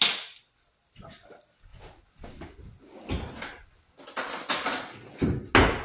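A jar lid set down with a sharp clack on a glass cooktop, followed by scattered knocks and rattles of kitchen handling, with a louder clatter about four to five seconds in and another knock near the end.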